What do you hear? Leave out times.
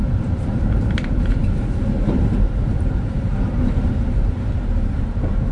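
Konstal 105Na tram running along the track, heard from the driver's cab: a steady low rumble of wheels and running gear with a constant whine.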